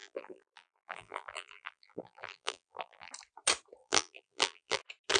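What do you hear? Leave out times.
Close-miked chewing and crunching of crisp-skinned Korean dumplings (mandu), in two spells.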